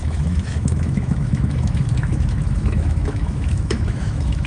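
A wet cloth rag being handled and wrapped around a brass service valve and copper line, with faint rustling and a few small clicks over a steady low rumble.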